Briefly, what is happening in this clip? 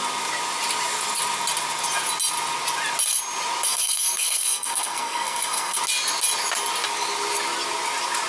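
Steel chain links clinking and rattling against a steel axe head clamped in a vise while the chain is fitted with pliers. Scattered clicks.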